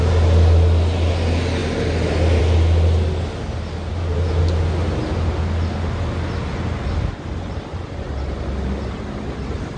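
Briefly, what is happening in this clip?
Road traffic running along a multi-lane city street.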